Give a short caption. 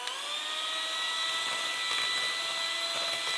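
Philips electric hand mixer beating butter in a glass bowl. A few light clicks come first.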